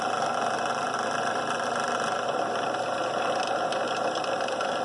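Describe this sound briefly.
Drill press running with its bit boring into a stainless steel dome.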